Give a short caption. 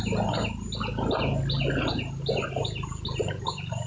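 Muddy paddy water sloshing and swishing as a long levelling board is dragged through a flooded rice field.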